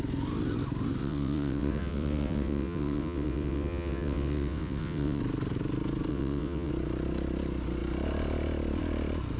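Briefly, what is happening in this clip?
Honda CRF300RX single-cylinder four-stroke enduro engine riding off-road, its revs rising and falling again and again with the throttle.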